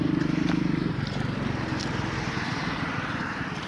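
A small engine running steadily with a pulsing beat, dropping away about a second in, over rustling and scraping with a few sharp clicks.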